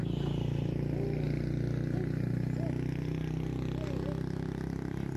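A motor vehicle engine running, growing louder about two seconds in and then easing off, with ducks quacking briefly now and then.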